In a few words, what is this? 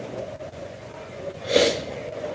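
paper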